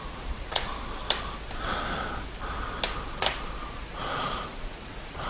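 Four sharp computer-mouse clicks, with faint breathing near the microphone between them.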